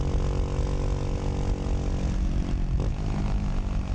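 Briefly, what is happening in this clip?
Husqvarna Vitpilen 701's single-cylinder four-stroke engine running through a Shark SRC 4 slip-on exhaust while riding. The revs rise and fall with the throttle through the gears.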